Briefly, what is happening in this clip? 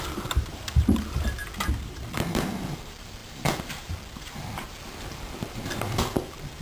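Two dogs, a German Shepherd puppy among them, playing with a fabric toy: scattered thumps, taps and sharp clicks from paws, claws and the toy, with no barking.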